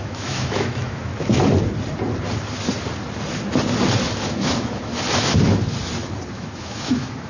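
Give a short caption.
Rummaging through plastic trash bags in a metal dumpster: irregular rustling and shifting.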